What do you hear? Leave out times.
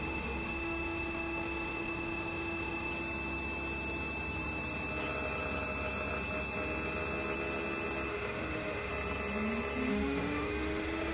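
CNC milling machine cutting a connecting rod under flood coolant: a steady high spindle whine and coolant spray, with a lower tone that glides up and down again and again as the axes move.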